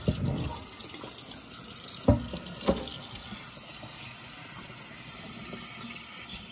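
Kitchen tap running into a pot in the sink, the stream splashing as the pot is rinsed out, with a few knocks about half a second, two and two and a half seconds in.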